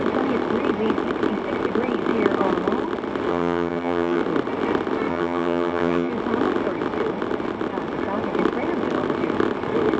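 Car radio playing a spoken news broadcast, indistinct and thin-sounding with almost no low end.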